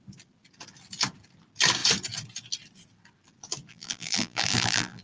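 Aluminium foil crinkling faintly in short, scattered bursts as it is folded and pressed by hand around a cardboard tube, with quiet gaps between.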